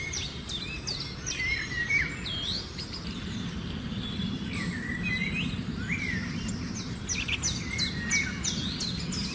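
Birds chirping and calling: many short chirps and quick rising and falling whistles over a steady low background hum, with a burst of rapid chirps near the end.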